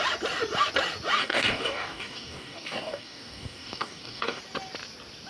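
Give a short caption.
Sharp knocks and scrapes of a khukuri blade chopping and shaving a wooden stick, with farmyard fowl calling between the strokes. Later, the rasp of a hacksaw cutting the wood.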